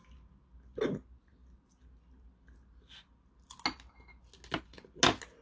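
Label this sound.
eating noodles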